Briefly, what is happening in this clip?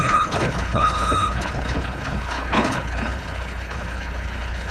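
John Deere 310G backhoe loader's four-cylinder diesel engine running as the machine is driven, its revs rising and falling.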